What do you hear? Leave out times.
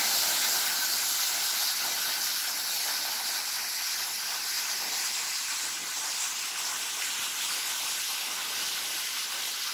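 Giessbach Falls, a mountain-stream waterfall, rushing over rock cascades as a steady, loud hiss of falling water.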